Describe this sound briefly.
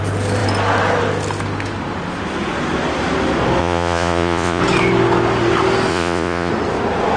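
A motor vehicle going by.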